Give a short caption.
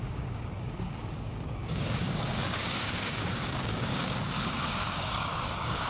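Concorde's four Olympus 593 turbojets at full takeoff power with afterburners lit, a steady jet roar.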